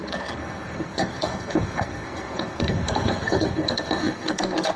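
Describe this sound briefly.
A metal C-clamp being fitted and its screw tightened to hold a small fatwood disc against a wooden log stump: irregular clicks, taps and knocks of metal and wood.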